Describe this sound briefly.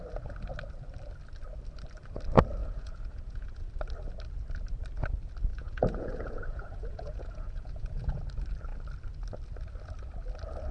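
Underwater sound picked up by an action camera in its waterproof housing: a low steady rumble of moving water, with a few gurgling, bubbling surges.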